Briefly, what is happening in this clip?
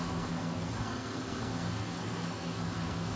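Motorboat engine running steadily under way, its drone holding one pitch, with the rush of the wake and spray churning behind the boat.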